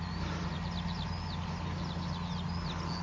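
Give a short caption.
New Holland TM165 tractor's six-cylinder diesel engine running steadily under load while pulling a seed drill through the soil during sowing. Birds chirp over it, in quick runs of short calls.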